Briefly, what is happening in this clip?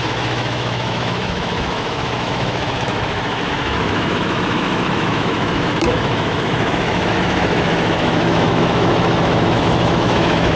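Diesel semi-truck idling steadily.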